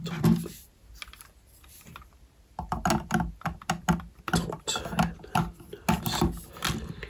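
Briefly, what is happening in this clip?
Lego plastic pieces clicking and knocking as they are handled and fitted together.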